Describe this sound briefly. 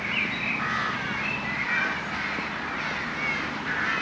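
A large flock of crows cawing, many birds at once in a dense, continuous chorus of overlapping calls.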